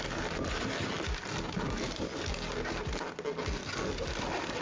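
Inflated latex 260 modelling balloons rubbing and twisting against each other as one is tied onto a joint, giving a dense crackle of squeaks.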